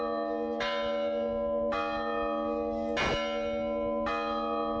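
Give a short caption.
Orthodox church bells rung by hand from the belfry.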